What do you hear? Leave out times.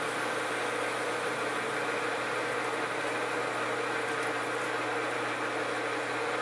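Metal lathe running steadily, a constant hum made of several steady tones, while its toolbit cuts a hot-rolled steel bar.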